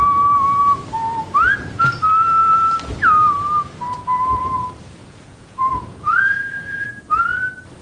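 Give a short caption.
Someone whistling a slow tune of held notes, sliding up and down between them.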